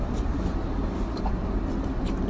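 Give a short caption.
Steady low rumble of a car's engine and road noise heard inside the cabin, with a few faint light clicks.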